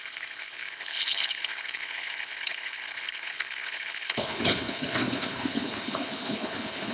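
A spatula scraping the last of the jam from a pan into a canning funnel over a glass jar, with a few sharp taps of the spatula against the pan.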